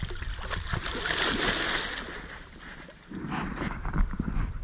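Water splashing as a hooked pike thrashes at the surface next to an inflatable pontoon boat, loudest about one to two seconds in, followed by shorter splashes and a thump a little after four seconds.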